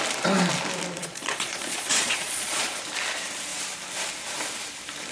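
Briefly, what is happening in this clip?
Gift wrapping paper being torn and crinkled by small hands in a run of short rustling rips.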